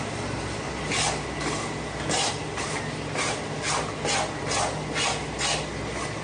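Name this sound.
spatula stirring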